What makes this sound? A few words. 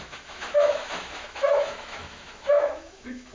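dog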